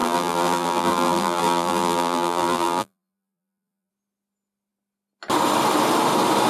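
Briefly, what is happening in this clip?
Milling machine running.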